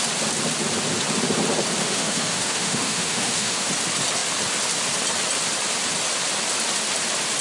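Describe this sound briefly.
Hard rain pouring down steadily, a dense, even hiss that keeps the same level throughout.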